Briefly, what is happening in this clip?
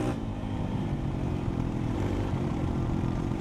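Four-stroke single-cylinder dirt bike engines running and revving up and down as the bikes ride over gravel.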